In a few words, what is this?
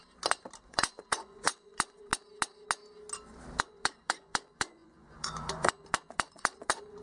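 mallet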